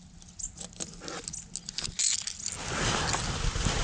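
Light metallic clicks and rattles of fishing gear being handled in a kayak, with one sharper click about two seconds in and a steadier rustling noise over the last second or so.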